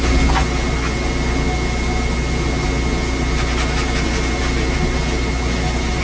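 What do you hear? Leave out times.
Steady hiss and low hum under a faint, high, steady whine: the background noise of an old VHS camcorder recording in a quiet room.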